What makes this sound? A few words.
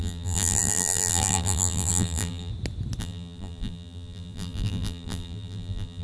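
water splash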